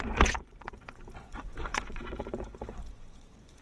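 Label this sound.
underwater water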